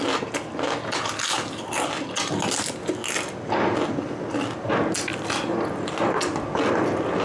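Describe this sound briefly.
Close-miked eating: chewing and biting grilled meat skewers, with many sharp clicks and taps scattered throughout.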